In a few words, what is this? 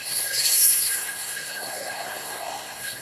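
spray paint can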